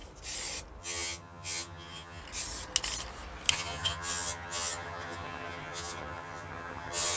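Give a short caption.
Aerosol spray can of clear coat hissing in many short bursts one after another, with brief gaps between passes, as the protective clear layer goes onto a plastic part.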